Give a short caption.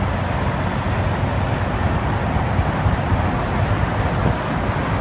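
Steady low rumble of diesel semi trucks and traffic moving through a truck stop lot.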